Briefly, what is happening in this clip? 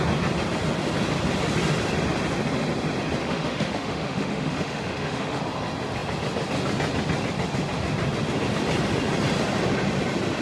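Freight train of tank cars rolling past, steel wheels running on the rails with a continuous rumble.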